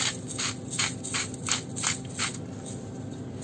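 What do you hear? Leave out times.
Salt mill being twisted over a pot of flour.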